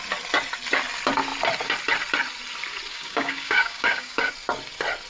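Minced pork sizzling in a wok while a spatula scrapes and knocks against the pan in quick, irregular strokes as it is stir-fried.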